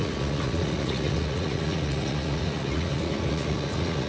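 Steady running water from a marine aquarium setup, with a constant low hum underneath.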